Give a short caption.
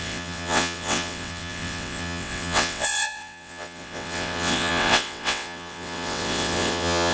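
Ex-Deutsche Bahn diesel multiple unit railcar passing close by.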